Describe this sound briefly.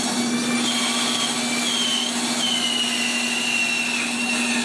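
Bandsaw running and cutting through a thick chestnut slab: a steady motor hum under a high whine from the blade that wavers up and down as the wood is fed. The blade is one the sawyers call dull.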